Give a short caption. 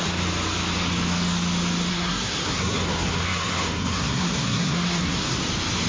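Self-service car wash high-pressure spray wand: a steady low hum.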